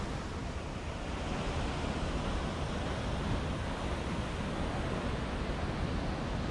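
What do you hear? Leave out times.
Steady rushing roar of Athirappilly Falls, a large waterfall, with a low rumble of wind on the microphone.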